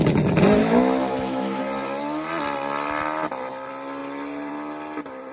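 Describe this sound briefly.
Pro Street drag bike engine running loud and steady on the starting line.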